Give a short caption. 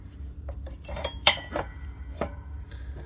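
Irregular sharp metallic clicks and ticks as a hand-operated shop press slowly forces a new wrist pin bushing into the tapered small end of a Cummins 4BT connecting rod, with a steady low hum underneath.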